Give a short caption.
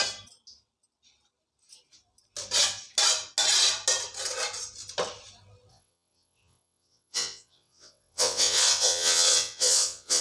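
Metal spoon scraping and clinking against a white ceramic serving bowl as it stirs and moves pieces of thick chicken curry. It comes in four bursts with short pauses between them.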